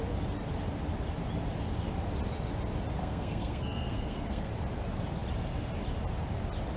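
Lakeshore ambience: a steady low rumble with faint, short bird chirps now and then.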